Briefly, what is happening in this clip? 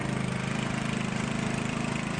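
1970s Ariens Sno-Thro snowblower's 5-horsepower Tecumseh single-cylinder engine running at full throttle while clearing snow.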